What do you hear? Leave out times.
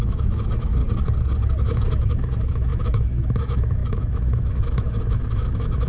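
Pickup truck driving on a snowy, slushy road, heard from inside the cab: a steady low engine and tyre drone with many small clicks and ticks throughout.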